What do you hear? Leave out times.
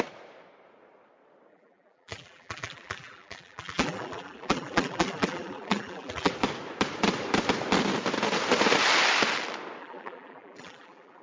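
Fireworks display.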